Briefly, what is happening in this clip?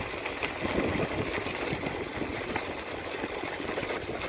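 Bicycle riding on a dirt and gravel road: continuous tyre noise on the gravel, with wind buffeting the microphone.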